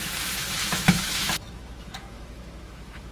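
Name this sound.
frying pan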